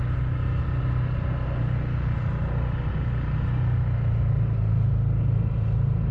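Small outboard motor on a dinghy running steadily under way, with a low hum that grows a little louder about halfway through, over wind and water noise.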